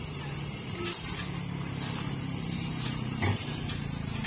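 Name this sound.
truck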